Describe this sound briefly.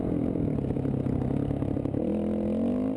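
Dirt bike engine running under load on a rough trail.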